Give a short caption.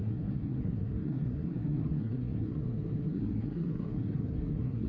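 Steady low rumble inside the cabin of a Boeing 787-8 airliner in descent, heard from a seat over the wing.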